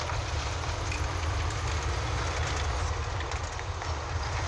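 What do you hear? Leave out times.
Road noise heard from inside a moving car: a steady low rumble of engine and tyres.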